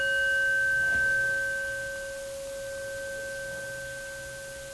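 Singing bowl ringing out after a strike, one clear tone fading slowly over several seconds; it is the chime that closes the guided relaxation.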